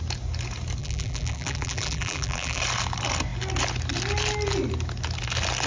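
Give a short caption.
Small plastic blind-bag wrapper crinkling as it is pulled open by hand, a steady run of quick crackles.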